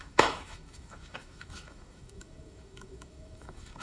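A small leather wallet's press-stud closure snapping once, sharply, about half a second in, then faint light clicks and rustles as the wallet is handled.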